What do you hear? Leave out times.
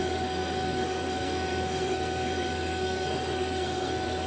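Fieldpiece VP85 vacuum pump running steadily with an even hum, pulling a deep vacuum of about 220 microns on an empty refrigerant recovery tank.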